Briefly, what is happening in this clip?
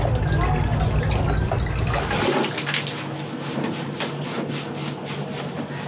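Cow drinking from a plastic bucket.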